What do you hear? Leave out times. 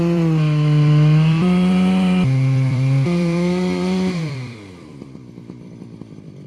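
Two-stroke chainsaw on a chainsaw mill running at full throttle while ripping a cedar log lengthways, its pitch jumping between a few steady levels.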